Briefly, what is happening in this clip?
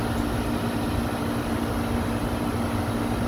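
Steady low machine hum, like a motor or engine running, with wind rumbling on the microphone.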